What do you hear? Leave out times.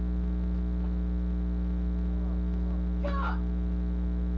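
A loud, steady electrical hum with a buzzy edge runs throughout. A few sharp cracks and knocks come from wooden boards being broken and handled.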